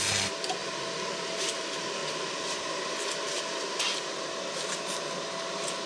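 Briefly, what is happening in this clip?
Stick welding tack welds on thick steel with a Suzukid WELD-ON140 arc welder at 140 amps.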